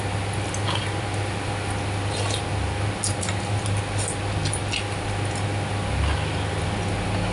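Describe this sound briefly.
Eating with a metal spoon from a plastic bowl: scattered light clicks and taps of the spoon against the bowl, over a steady low hum.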